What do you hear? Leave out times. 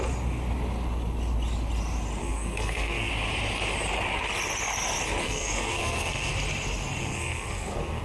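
Xray T3 1/10 electric RC touring car driving laps on block paving. Its Novak 13.5-turn brushless motor whines, swelling and fading several times as the car speeds up and passes, over a steady low rumble.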